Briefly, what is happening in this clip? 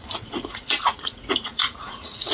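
A man chewing mouthfuls of yam fufu with egusi soup.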